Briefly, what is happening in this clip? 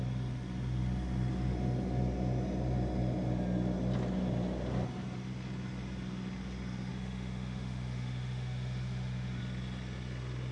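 Kubota BX1850 compact tractor's three-cylinder diesel engine running steadily.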